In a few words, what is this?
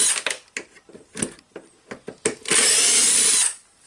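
cordless drill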